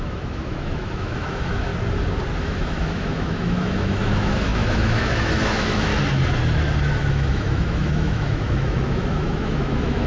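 Street traffic: a motor vehicle passes close by. Its engine hum and noise swell to a peak a little past the middle, then fade.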